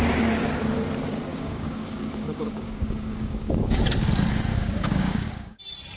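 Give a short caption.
Motorbike engine running steadily, swelling and easing.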